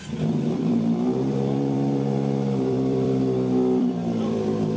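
Kawasaki ZX-25R's 249 cc inline-four running loud through an SC Project long canister on a 60 mm stainless ZX-10R elbow, with the silencer (dB killer) removed. The engine comes in about a third of a second in, its note rising over the first second, then holds steady and drops a little about four seconds in.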